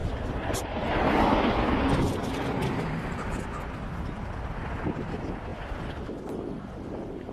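Road traffic: a car passing on the road, its tyre and engine noise swelling about a second in and fading about a second later, over a steady low rumble of wind on the microphone.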